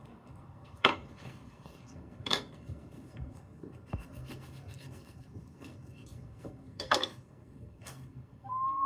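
Spoon scraping and knocking against a pot and plate while beans are served, with a few sharp clinks about a second and a half, two and a half and seven seconds in. About eight and a half seconds in there is a short, steady, whistle-like tone lasting about a second.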